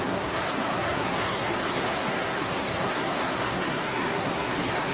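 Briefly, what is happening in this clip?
A rocky forest brook running steadily over stones and small cascades, a constant even rush of water.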